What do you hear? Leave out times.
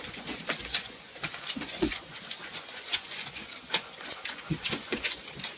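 A pomapoo puppy and a Pomeranian play-fighting: many quick clicks and scrabbles of claws on a wooden floor.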